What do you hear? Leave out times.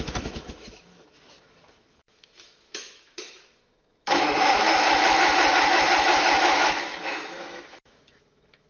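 Gasoline engine of an old Allis-Chalmers forklift being started cold on starter fluid.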